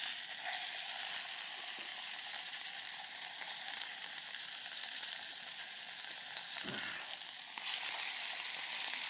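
Minute steaks sizzling in hot oil in a frying pan, the loud, steady sizzle starting the moment the meat is laid in. The sizzle cuts off suddenly near the end.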